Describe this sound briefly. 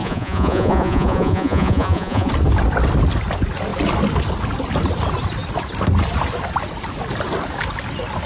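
A kayak being paddled along: water splashing and lapping around the hull with each stroke, and wind rumbling on the microphone.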